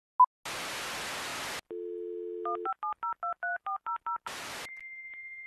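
A short countdown beep, then a burst of static. A telephone dial tone follows, then a quick run of about eight touch-tone (DTMF) keypad beeps, another burst of static near the end, and a steady high tone.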